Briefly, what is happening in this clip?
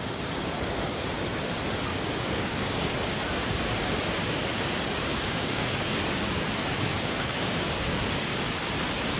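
A waterfall's falling water making a loud, steady rushing noise that stays even throughout.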